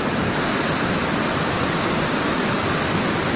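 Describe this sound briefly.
Steady rushing of river water running over a shallow riffle, an even hiss with no breaks.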